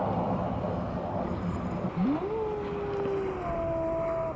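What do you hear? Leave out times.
Stray cats yowling in a standoff over a fish.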